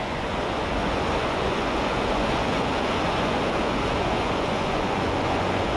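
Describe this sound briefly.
River in spate: muddy floodwater rushing steadily through a concrete-walled channel, with wind buffeting the microphone.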